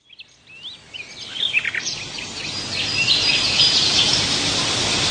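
Outdoor ambience: birds chirping in short rising and falling calls over a steady hiss, fading in over the first few seconds.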